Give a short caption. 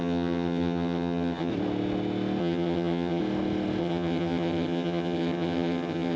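2015 Yamaha R1M's crossplane inline-four engine through an Akrapovic exhaust, pulling under way with a slowly rising pitch.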